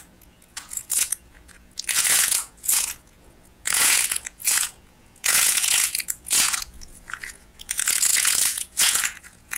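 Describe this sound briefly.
Dried glossy coating on a lightweight-clay popsicle crackling and crunching as hands squeeze and break it, in many short bursts with brief pauses between them. The soft, foamy clay underneath is torn and pulled apart as the shell breaks up.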